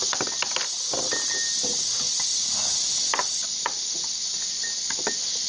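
Steady high hiss, with scattered small clicks and crinkles of plastic gloves as an egg is peeled and handled over a ceramic bowl.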